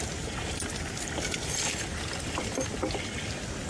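Steady wind and water noise aboard a small open skiff drifting on the bay, with a few light knocks and taps about two and a half to three seconds in.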